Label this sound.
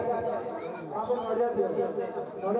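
voices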